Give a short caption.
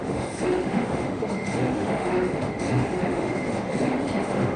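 Factory machinery running with a dense, continuous clatter of small knocks over a faint steady high whine.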